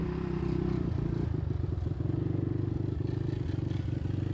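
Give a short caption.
Honda Big Red ATC 200 three-wheeler's single-cylinder four-stroke engine running under way through tall grass, with vegetable oil as its engine oil and sounding normal.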